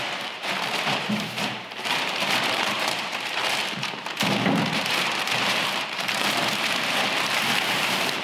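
Plastic packaging crinkling and rustling continuously as it is worked loose and pulled down off a stainless-steel gas-bottle holder.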